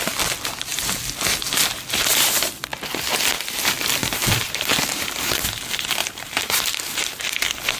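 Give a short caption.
Plastic poly mailer bag crinkling and rustling in the hands as it is held and turned over, with many sharp crackles.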